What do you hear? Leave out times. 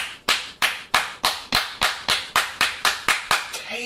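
A man's wordless vocalising and laughter.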